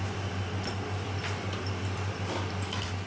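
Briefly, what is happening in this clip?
A metal spoon stirring chopped fruit into curd in a glass bowl, giving scattered light clinks and soft scrapes against the glass, over a steady low hum.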